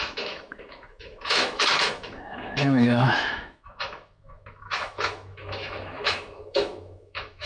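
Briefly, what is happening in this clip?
Clothes dryer's coiled wire heating element and its snap-on keepers being handled and fitted into a sheet-metal heater pan: short, irregular metal rattles, scrapes and clicks.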